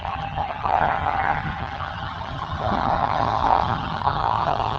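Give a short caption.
Steady motorway traffic noise that swells as lorries pass, with wind rumbling on the microphone.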